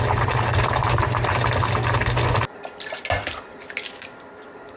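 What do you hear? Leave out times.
Ramen simmering in a saucepan on the stove over a steady low hum, with a seasoning packet rustling and utensils clattering against the pot.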